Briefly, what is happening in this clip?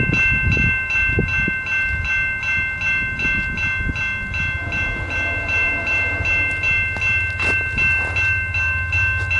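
Level-crossing warning bell ringing steadily in even, rapid strokes.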